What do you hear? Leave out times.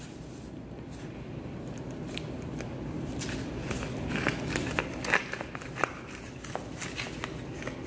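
Utility knife cutting a piece off an epoxy putty stick through its plastic wrapper, with crinkling of the wrapper and scattered sharp clicks.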